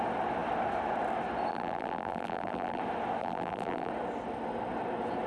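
Cabin noise of an SMRT C151 Kawasaki metro train running through an underground tunnel: a steady, loud rumble of wheels on rail and running gear, with a low hum throughout.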